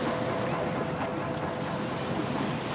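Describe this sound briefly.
Personal watercraft engines running, a faint steady whine over a loud wash of wind on the microphone and water noise.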